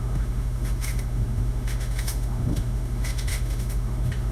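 Green bell pepper being cut and broken apart by hand over a plastic blender cup: scattered crisp snaps and small clicks, over a steady low hum.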